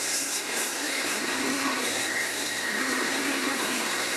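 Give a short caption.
Leico Leifeld PNC 106 CNC metal-spinning lathe running, its spindle turning a metal workpiece while the forming rollers press against it: a steady, loud mechanical hiss with a few high steady tones.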